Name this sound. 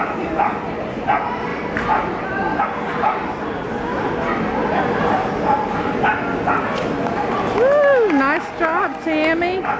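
dog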